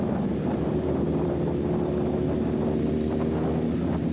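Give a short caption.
Kawasaki Z800's inline-four motorcycle engine running under way.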